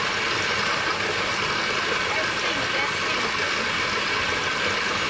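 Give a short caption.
Kitchen cooker hood extractor fan running.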